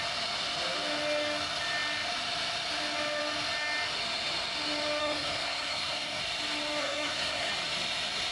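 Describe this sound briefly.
CNC router spindle running, its bit carving a wooden board as a steady, loud, high-pitched machine noise.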